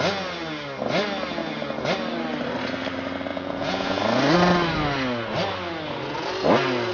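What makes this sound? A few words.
motorcycle engine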